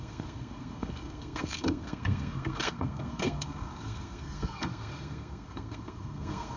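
A handful of short, sharp clicks and knocks, most of them between one and a half and three and a half seconds in, from the McLaren MP4-12C's catches and releases being worked while someone looks for the way to open the engine cover.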